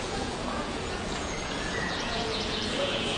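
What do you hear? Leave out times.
Outdoor garden ambience: an indistinct murmur of distant voices under a steady background hiss.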